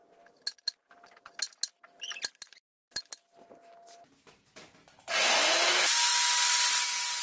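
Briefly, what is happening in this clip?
Shop tool sounds: scattered handling clicks.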